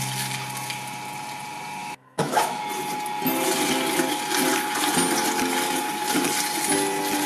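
Twin-shaft shredder running, its cutters grinding up a head of cauliflower. The sound drops out briefly about two seconds in, then the shredder runs on with a steady whine.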